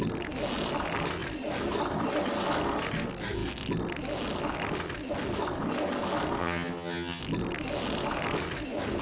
Sound effects > Human sounds and actions
burpfart biomachine 1 - premix 2
diarrhea, bubble-up, cut-the-cheese, burp, eruct, expel, hiccup, regurgitate, air-biscuit, break-wind, gurgle, flatulate, let-one-slip, death-metal, toot, cesspit, pass-gas, one, discharge, exhale, vomit, poot, fart, rip, belch, rift